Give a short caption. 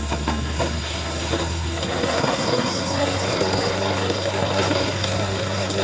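Truck-mounted borewell drilling rig running under load, its engine droning steadily while the drill works down the cased bore.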